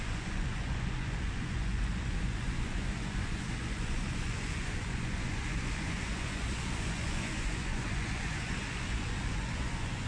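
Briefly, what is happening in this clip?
Traffic on a rain-wet city street: a steady hiss of rain and tyres on the wet road over a low rumble of engines.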